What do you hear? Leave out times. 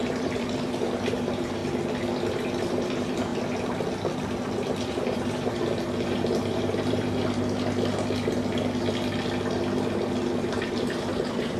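Steady rush of circulating water in a saltwater aquarium, with a low steady hum under it.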